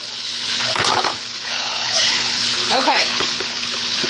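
Chopped cabbage frying in a skillet with bacon, a steady sizzle, with one sharp knock about a second in.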